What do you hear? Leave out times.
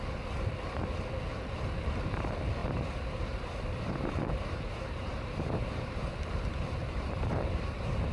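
Wind buffeting the microphone and tyre rumble from a BMX bike being ridden.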